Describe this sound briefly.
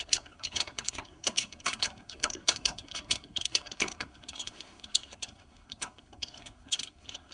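Socket ratchet wrench clicking as it is swung back and forth on a bolt, in quick runs of small ticks.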